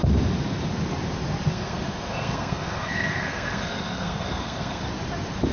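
Distant aerial firework shells bursting: a sharp low boom about a quarter second in, trailing off briefly, and a weaker boom near the end.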